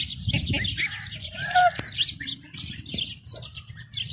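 Goslings peeping continuously in many short high chirps, with a brief lower call from an adult domestic goose about halfway through.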